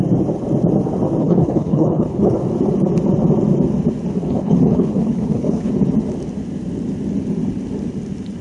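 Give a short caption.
Thunder from cloud-to-cloud lightning.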